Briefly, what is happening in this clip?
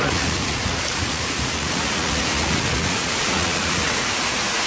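Heavy tropical-storm rain pouring steadily onto flooded ground.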